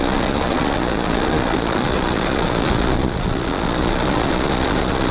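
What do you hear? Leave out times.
Steady, loud machine drone of a pushback tug coupled to an Airbus A330.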